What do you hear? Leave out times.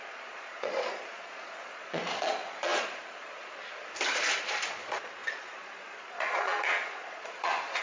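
Scattered knocks, clatters and rustles of smoothie ingredients going into a plastic blender cup: yogurt spooned in, and frozen dragon fruit chunks tipped from their bag.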